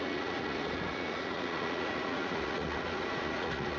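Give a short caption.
Steady machinery drone with a thin, steady high whine, from a Dahlih MCV-510 CNC vertical machining center standing under power.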